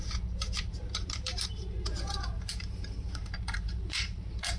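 A strip of brad nails pushed by hand along the metal magazine channel of a Ryobi AirStrike cordless brad nailer: faint metallic scraping, then two sharp clicks half a second apart a little past three and a half seconds in. The strip still catches on a small groove left at the tip of the track.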